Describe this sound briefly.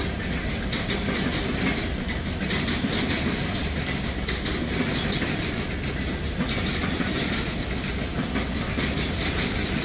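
Freight cars of a CSX mixed freight train rolling past, their wheels clacking over rail joints, with heavy rain falling steadily over it all.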